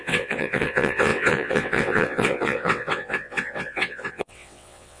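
Metal spoon stirring sauce in a ceramic bowl, clinking against the bowl's sides about six to seven times a second with a ringing tone. It stops abruptly about four seconds in.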